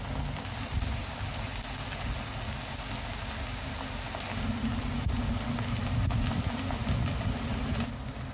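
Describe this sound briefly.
Chive pancake frying in a pan: steady sizzling dotted with many small crackles and pops.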